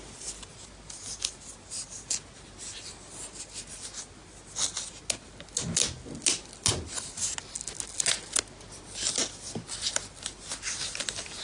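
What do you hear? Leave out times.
Hands unboxing Apple AirPods (3rd generation).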